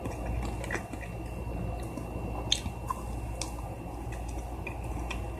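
A person faintly chewing and biting into a breaded fried chicken leg, with small wet mouth clicks and smacks and one sharper click about two and a half seconds in. A low steady hum and a thin high whine sit underneath.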